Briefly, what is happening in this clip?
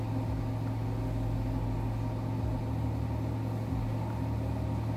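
Rug centrifuge (carpet spin-dryer) drum spinning at full speed.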